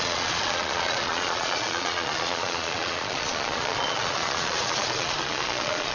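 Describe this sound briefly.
Freight train cars rolling steadily past on a curve, wheels clattering over the rail joints, with some wheel squeal.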